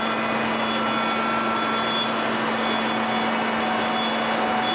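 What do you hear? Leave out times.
Steady machine noise of a corrugated-panel roll-forming line while its stacker moves a formed panel onto the stack.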